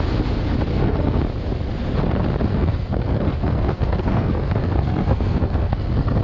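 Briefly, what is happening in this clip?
Wind buffeting a GoPro action camera's microphone on a moving adventure motorcycle: a loud, steady rush of noise, heaviest in the low end.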